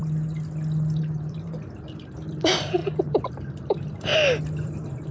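Tiered garden fountain trickling and dripping over a steady low hum. Between about two and four seconds in come a few sharp clicks and short louder sounds.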